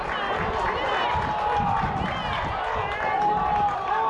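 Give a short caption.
Several people shouting and yelling at once, high-pitched calls overlapping throughout: spectators and players calling out during a baseball play.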